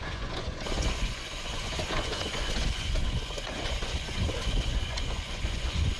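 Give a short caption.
Carbon gravel bike on narrow 34 mm tyres rolling fast down a leaf-covered dirt singletrack: tyres crunching over leaves, dirt and roots, with the bike rattling and clicking over the bumps and a heavy low rumble of wind and trail buzz on the camera microphone.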